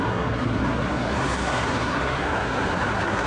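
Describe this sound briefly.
Steady outdoor road vehicle noise: traffic passing on the roadway with engines running.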